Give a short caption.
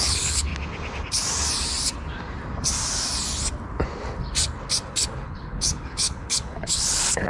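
Aerosol spray paint can spraying onto a wall in hissing bursts.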